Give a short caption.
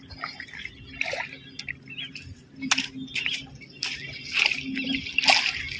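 A hooked rohu, about a kilo to a kilo and a half, splashing at the surface in shallow water at the edge of the bank, in short, irregular splashes.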